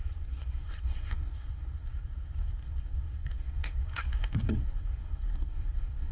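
A hot glue gun handled close by: a few sharp clicks and a knock about three and a half to four and a half seconds in, over a low steady hum, with faint handling of yarn earlier.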